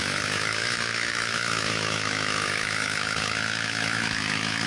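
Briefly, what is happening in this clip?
Dirt bike engine running while riding over loose gravel, its pitch rising and falling with the throttle, under a steady hiss.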